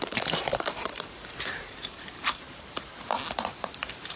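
Handling noise close to the phone's microphone: a scatter of crackly clicks and taps, densest in the first second, with the sharpest snap about three seconds in.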